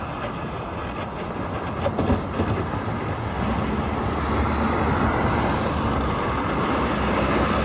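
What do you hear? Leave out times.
Heavy diesel snow plow trucks passing on a snow-covered road.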